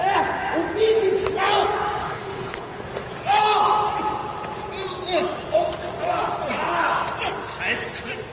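People's voices calling out and talking, with one sharp knock about one and a half seconds in.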